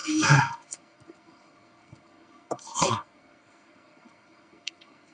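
A man's two short, breathy vocal sounds, like huffs or throat clearing without words: one about half a second in, a second around three seconds in.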